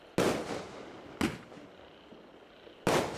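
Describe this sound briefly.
A 500-gram consumer fireworks cake, Skysong's 16-shot 'Out of The Ashes', firing its shots in succession.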